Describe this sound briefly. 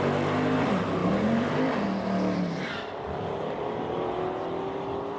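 V8 muscle car engines revving hard through burnouts, the rear tyres spinning and squealing.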